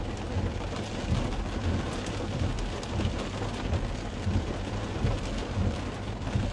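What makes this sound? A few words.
rain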